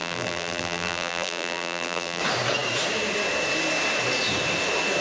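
Potting-soil conveyor belts and their electric drive motors running: a steady mechanical din with a thin, steady high whine.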